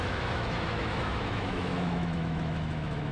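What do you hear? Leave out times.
1979 Scorpion Whip snowmobile's Cuyuna 440 two-stroke engine running under way, heard from the sled itself.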